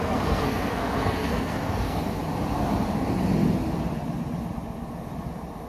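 Pågatåg electric multiple unit (Alstom Coradia Nordic X61) running past along the platform: the rumble of wheels on rails and running gear swells as it approaches, is loudest about three seconds in, then fades as the train pulls away.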